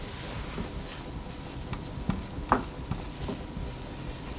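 Whiteboard marker drawing on a whiteboard: a series of short, faint, high scratchy strokes.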